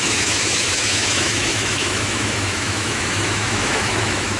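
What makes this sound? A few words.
water spray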